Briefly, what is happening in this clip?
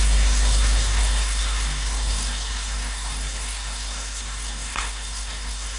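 Recording background noise.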